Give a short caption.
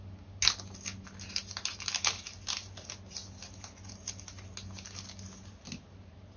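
Small clear plastic bag crinkling as it is worked open by hand.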